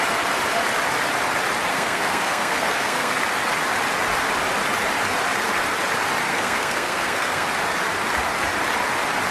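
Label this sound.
wind noise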